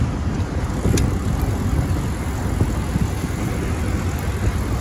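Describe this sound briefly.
Low, steady wind rumble on the microphone with road noise while riding a bicycle along a city street.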